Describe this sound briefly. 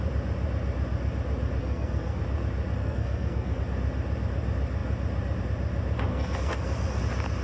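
1984 Corvette's Crossfire Injection 350 small-block V8 idling steadily at about 900 RPM, a fast idle while it warms up from a cold start, heard from inside the cabin.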